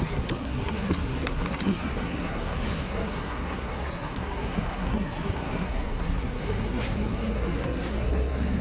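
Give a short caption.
A car driving, its engine and tyre noise heard from inside the cabin as a steady low rumble, with scattered small clicks.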